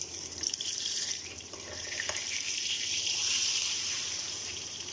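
Eggplant and sardine mixture sizzling in hot oil in a nonstick frying pan as it is turned over with a spatula. A steady hiss, with a few light clicks of the spatula in the first half.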